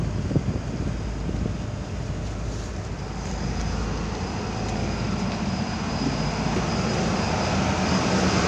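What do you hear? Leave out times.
Boat engines running with water and wind noise.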